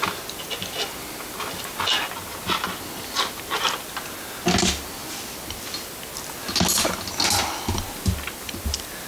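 Scattered small clicks and rustles of hands handling bare wire ends and multimeter test leads, with two sharper knocks, one about halfway through and another about two seconds later.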